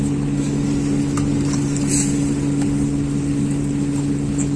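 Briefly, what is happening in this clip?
A steady low hum at two pitches that stays even throughout, with a few faint clicks scattered through it.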